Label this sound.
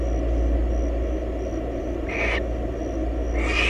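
barn owl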